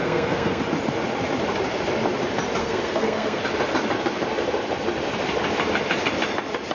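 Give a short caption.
Electric-hauled freight train passing close by.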